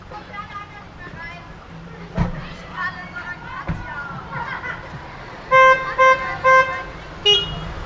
Grevenbroich Am Sodbach, Grevenbroich, Deutschland - Parking spot
Traffic jam in the parking lot
Grevenbroich, Germany